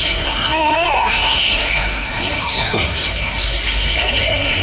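Birds calling in the background: two fast high trills, one near the start and one near the end, with some wavering chirps between them.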